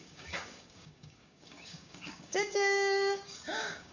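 Small pet dogs whimpering: after a quiet start, one long, steady, high whine near the end, then short rising-and-falling whimpers.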